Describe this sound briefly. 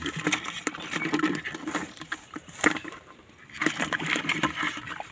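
Field crabs scrabbling and clicking against the sides of a plastic bucket as they are prodded with a grass stem.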